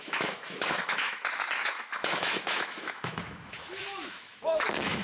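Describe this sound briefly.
Sustained small-arms gunfire: many shots in quick succession, with overlapping rapid bursts.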